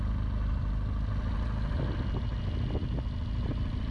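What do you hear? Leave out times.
BMW R1200GS Adventure's liquid-cooled boxer twin running under way, with wind rush.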